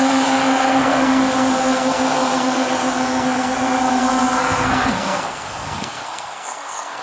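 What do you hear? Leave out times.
Homemade electric jet kayak under way: a steady whine from its motors and jet drive over the hiss of water spray.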